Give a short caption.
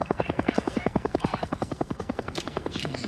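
Helicopter rotor beating overhead in a fast, even pulse, with faint voices underneath.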